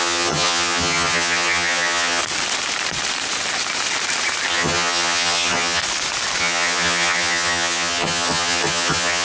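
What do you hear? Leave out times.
Forest ambience.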